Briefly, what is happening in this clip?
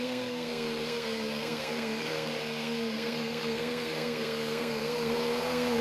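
Pro stock diesel 4x4 pickup engine at full throttle under load, pulling a weight sled and held at steady high revs.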